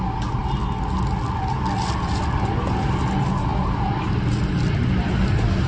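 Street traffic rumble from passing motor vehicles, growing slowly louder, with a few light clicks near the start.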